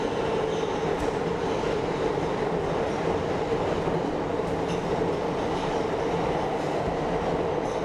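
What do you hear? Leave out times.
R160 subway train running at speed through a tunnel, heard from the front cab window: a steady rumble of wheels on rail.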